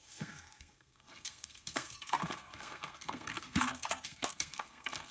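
Dog with its head stuck in a plastic jack-o'-lantern candy bucket, the bucket knocking, rattling and scraping on a hardwood floor as the dog moves. The knocks and rattles come in a quick irregular series from about one and a half seconds in.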